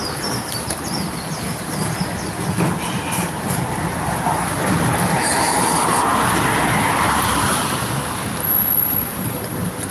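Street traffic passing, with one vehicle swelling louder and fading away about five and a half to seven and a half seconds in.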